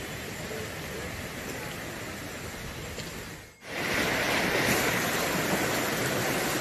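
Shallow stream rushing steadily over rocks, loud from about halfway through after a sudden brief drop; before that, a fainter steady hiss.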